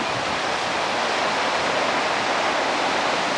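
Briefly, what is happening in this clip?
Storm surf breaking and rushing over a rocky shore in a steady wash, with wind buffeting the microphone.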